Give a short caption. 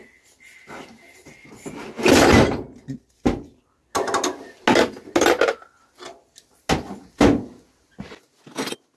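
Metal hand tools and pipe fittings clanking and knocking at irregular intervals as a pipe wrench works a boiler's brass relief valve.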